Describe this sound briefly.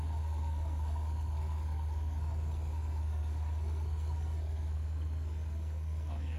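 Chevy 350 V8 of a 1976 Corvette idling steadily on freshly installed spark plugs.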